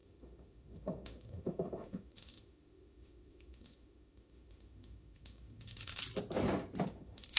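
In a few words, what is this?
wire insulation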